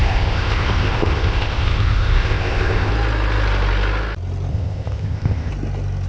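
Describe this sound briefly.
Engine of an old Land Rover 4x4 running at low revs under load as it crawls up a rocky trail, its pitch rising and falling, with occasional sharp clicks of stones under the tyres.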